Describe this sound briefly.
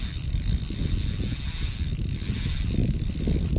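Spinning reel being cranked to retrieve a jig, its gears and bail giving a steady whir over a low rumble.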